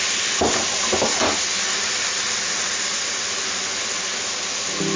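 Meat broth sizzling and bubbling in a hot frying pan around a seared beef fillet, a steady hiss, just after the brandy deglaze. A few light knocks come about a second in.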